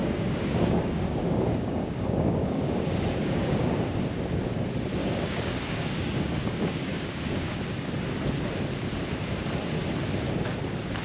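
Wind buffeting the microphone over waves washing onto a sandy beach, a steady rushing that swells and eases every second or two.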